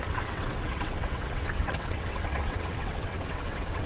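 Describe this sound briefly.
Water from a garden hose running into a portable water tank, a steady trickling pour as the tank fills.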